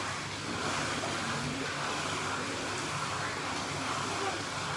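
Steady rushing of water in an indoor pool, an even hiss with no breaks.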